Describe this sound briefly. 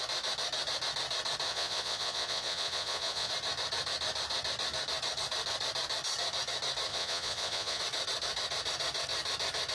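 Handheld ghost-hunting device putting out a loud, rapidly pulsing static hiss.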